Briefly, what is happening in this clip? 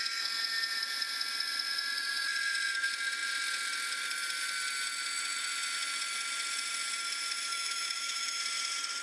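Bandsaw cutting through 2x4 rectangular steel tubing: a steady high-pitched whine with the blade rasping through the metal.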